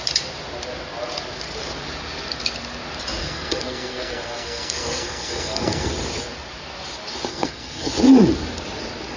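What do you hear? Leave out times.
A large cardboard television box being opened and its packing handled.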